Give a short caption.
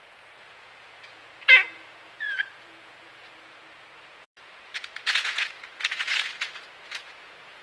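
Eastern gray squirrel moving through dry leaf litter.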